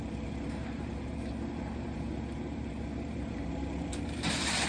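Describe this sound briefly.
Steady low drone of a fishing boat's diesel engine running.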